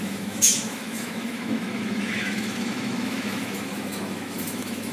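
Budgie moving about inside a clay nest pot, with one sharp tap about half a second in and soft scratchy rustles later on. A steady low hum runs underneath.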